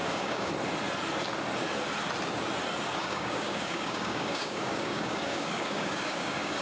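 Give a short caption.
A firewood processing machine running with a steady, loud mechanical clatter, with a few short knocks.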